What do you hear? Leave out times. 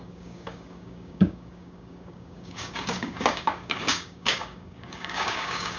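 Whole coffee beans clattering and clinking into a small glass on a scale as an espresso dose is weighed out, in several separate pours and shakes.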